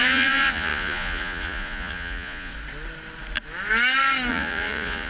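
Ski-Doo snowmobile engine at racing speed, its pitch rising and falling twice as the throttle is opened and eased off, with wind rushing over the camera. A single sharp click sounds about two-thirds of the way through.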